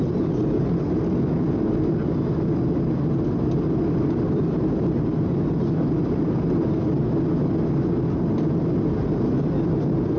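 Steady cabin noise of an Airbus A220 airliner heard from a passenger seat: the even rumble of airflow and its Pratt & Whitney PW1500G geared turbofan engines, with no change in pitch or level.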